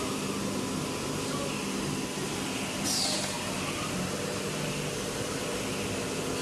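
Steady drone of machinery on an EPS foam wall-panel production line, with a few steady low hum tones underneath. A short high hiss sounds about three seconds in.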